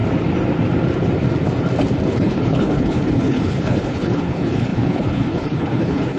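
Passenger train rolling along the track, heard from an open carriage window: steady wheel and rail noise, with two sharp clacks about two seconds in as the wheels pass over the track.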